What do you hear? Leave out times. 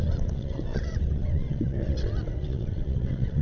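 Many birds calling at once, a constant chatter of short rising-and-falling calls, over a steady rumble of wind on the microphone.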